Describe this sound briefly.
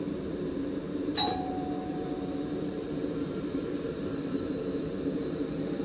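Steady hum of an SGM Sprinter electric train's cab equipment.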